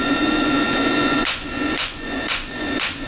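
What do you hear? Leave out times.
Hand hammer striking a hot spring steel bar on an anvil, drawing round stock out to square.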